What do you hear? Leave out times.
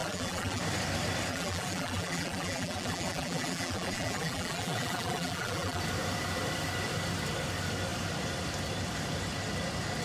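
Woodworking shop machinery running steadily, with dust-collection suction and motor noise and steady whining tones over it.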